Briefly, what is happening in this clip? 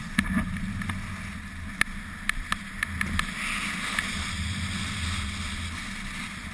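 Skis running and scraping over packed snow, with wind rushing over the action camera's microphone.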